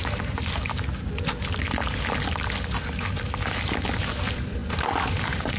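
Dry sand-cement block being crumbled by hand over a basin of water: a run of gritty crackles as crumbs and powder break off and drop into the water, with louder crunches about one and a half, three and a half and four and a half seconds in.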